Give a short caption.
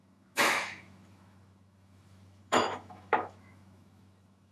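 Kitchen dishes knocking and clinking.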